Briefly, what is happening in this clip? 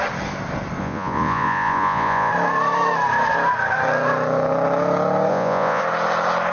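Subaru Impreza WRX driven hard through tight cone turns: its tyres squeal and its turbocharged flat-four engine revs up and down.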